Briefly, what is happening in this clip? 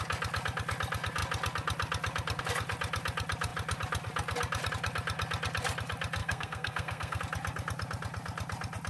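Two-wheel hand tractor's single-cylinder diesel engine running steadily with a rapid, even beat as it pulls a plow through the soil under load.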